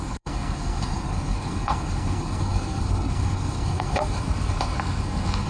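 A few light clicks and taps of tools and brake parts being handled during reassembly, the sharpest a double click about three and a half seconds in, over a low steady hum.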